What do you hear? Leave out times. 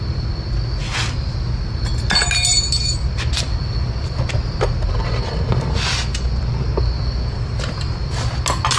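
Scattered metal clinks and knocks as steel tongs handle glowing copper ingots on a concrete block beside a small metal ingot mold.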